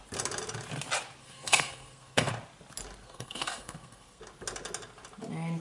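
Whole tomatillos dropped one at a time into a stainless steel pan of water, giving a series of short, irregular knocks and plops about once a second.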